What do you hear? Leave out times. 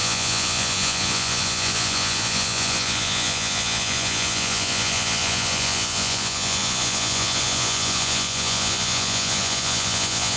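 Helicopter in flight: loud, steady engine and rotor noise, a high whine over a low drone.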